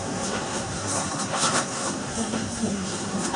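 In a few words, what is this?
paintbrush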